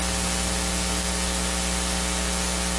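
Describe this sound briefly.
Steady electrical mains hum with a ladder of evenly spaced overtones, from the amplified sound system.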